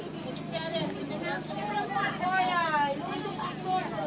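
Distant voices of footballers and onlookers calling across an open pitch, over a steady low hum.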